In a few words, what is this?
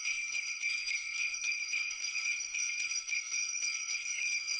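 sleigh bells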